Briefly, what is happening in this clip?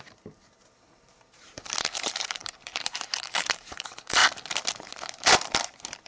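The wrapper of a trading card pack being torn open and crinkled by gloved hands.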